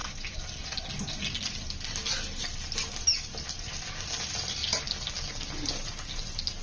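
Sliced onions and green chillies sizzling and crackling in hot oil in a metal kadai, stirred with a steel spatula that scrapes against the pan. A couple of sharper spatula knocks come around the middle.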